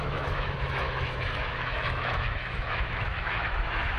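Two CAC CA-18 Mustangs' Packard Merlin V-12 piston engines droning steadily as the pair flies past in formation, with a low engine note that fades about one and a half seconds in.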